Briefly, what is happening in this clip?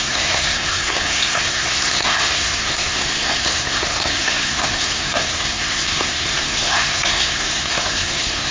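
Chopped onion, garlic and carrots sizzling in oil in a pan as they are stirred, a steady frying hiss with many small pops and clicks.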